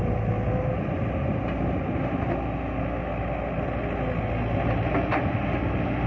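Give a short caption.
Caterpillar 312B hydraulic excavator working, its diesel engine running steadily under digging load with a steady whine over it. A few sharp knocks of the bucket and boom.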